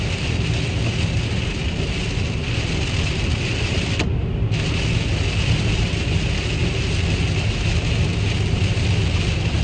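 Car cabin noise while driving: a steady low rumble of engine and road with a hiss of tyres on a wet road. The hiss drops out briefly about four seconds in.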